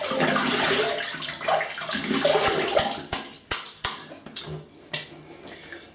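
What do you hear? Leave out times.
Water running and splashing in a bathroom sink during a quick rinse mid-shave.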